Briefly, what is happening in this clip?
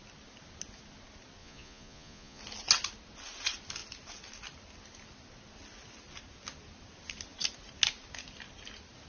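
Small plastic dolls being handled and set down: scattered light clicks and taps.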